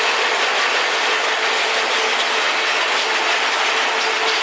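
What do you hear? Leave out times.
Conveyor and hopper machinery of a granule processing line running steadily: a loud, continuous mechanical rattle with a steady hum under it.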